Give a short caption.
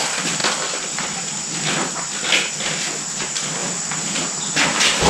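Cattle shifting in a steel squeeze chute: scattered hoof steps and knocks on the floor and metal bars.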